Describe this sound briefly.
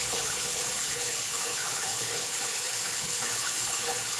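Water running steadily from a waterfall-style faucet into a glass vessel sink, an even hiss.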